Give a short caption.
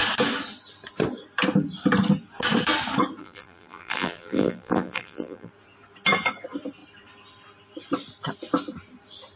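Ratchet wrench clicking in irregular bursts, with sharp metal-on-metal clinks, as the main bearing cap bolts on a Perkins 152 diesel engine block are tightened down over the crankshaft.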